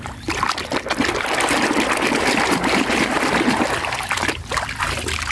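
A hand swishing and scrubbing a muddy plastic toy in a basin of muddy, soapy water: continuous sloshing and splashing that breaks off briefly twice.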